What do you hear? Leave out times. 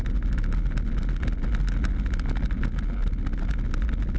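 Bicycle riding on rough, cracked asphalt, heard from a bike-mounted camera: a steady low rumble of wind and tyre noise, with many small clicks and rattles from the bike and mount over the broken surface.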